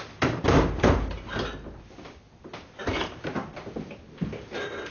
Someone knocks on the door. Someone else arrives to open the door. The two characters go inside after the door closes.
Knoc knoc -> Footstep -> Dorr opening -> Footsteps -> Door closing -> Footsteps
Ch1 : Boom (outside the apartment, on the staircase)
Ch2 : Character 1 (inside the apartment, who open and close the door)
Ch3 : Character 2 (on the staircase, who knoc the door and enter)
The sequence is repeated 3 times.